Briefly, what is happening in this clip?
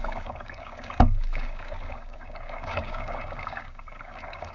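Water lapping and trickling against a kayak's hull, with about half a dozen dull low thumps spread through the stretch.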